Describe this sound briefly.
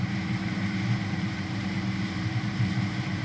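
Canal tour boat's engine running at a steady low hum.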